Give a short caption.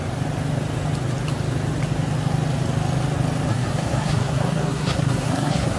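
A steady low engine hum, like a motor vehicle running nearby, with a few faint ticks.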